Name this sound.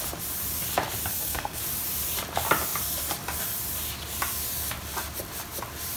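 cloth wiping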